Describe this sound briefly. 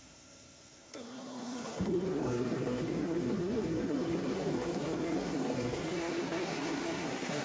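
Remington REM-70T-KFA 70,000 BTU kerosene forced-air heater starting up.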